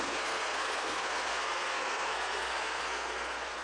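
Congregation applauding: a dense, steady clapping that tapers off over the last second.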